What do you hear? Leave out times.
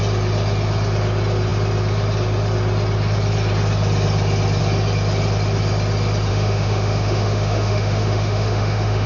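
Fish-feed pellet machine running steadily under load as its die extrudes strands of pellets, with an even, unchanging low hum.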